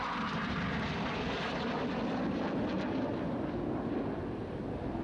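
Fixed-wing aircraft flying, its engine noise a steady, loud drone.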